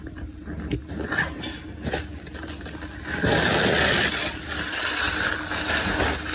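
Rustling and crinkling as a canvas handbag with PVC trim is handled and opened, with a few soft taps at first and louder, steadier rustling from about halfway in.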